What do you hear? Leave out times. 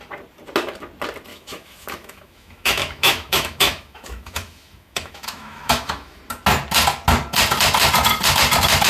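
Olympia Splendid 33 manual portable typewriter being typed on.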